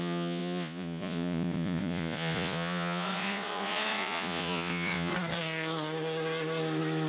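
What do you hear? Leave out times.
Rally car engine driven hard: its note climbs and falls again and again, with sudden steps as it changes gear and lifts.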